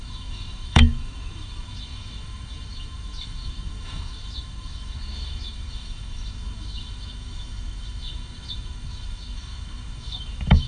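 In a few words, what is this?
kitten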